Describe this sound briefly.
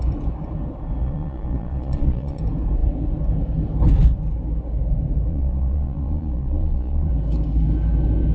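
Road noise of a car driving at highway speed, heard from inside the car: a steady low rumble of tyres and engine.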